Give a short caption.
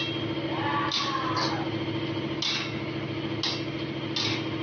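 A generator runs with a steady hum under metal spatula strikes clanking and scraping against a steel wok as noodles are stir-fried.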